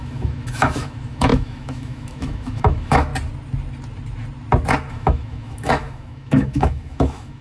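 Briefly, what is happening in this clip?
Kitchen knife chopping bell peppers on a wooden cutting board, a run of sharp, irregular knocks, with pieces handled into plastic containers.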